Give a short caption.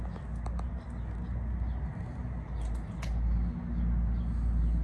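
Outdoor ambience.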